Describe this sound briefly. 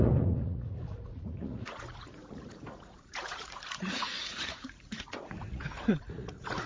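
Water splashing and sloshing around a small boat, with knocks and sharp clicks from the boat and gear.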